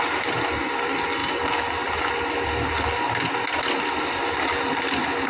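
Heavy construction machinery running: the diesel engines of a JCB 3DX backhoe loader and a self-loading concrete mixer running steadily under a thin whine, with frequent short sharp clatters and knocks.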